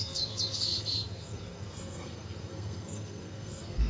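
Small birds chirping: a quick run of short, high, falling chirps in the first second, then a few scattered chirps.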